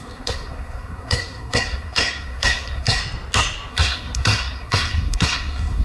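A hand tool striking wood in a steady rhythm: two light taps, then about ten sharp knocks at roughly two a second, each with a brief bright ring.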